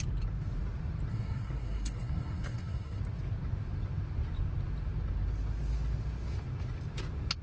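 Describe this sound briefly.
Car on the move: a steady low road rumble.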